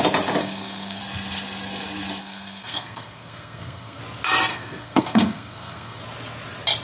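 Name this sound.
frying oil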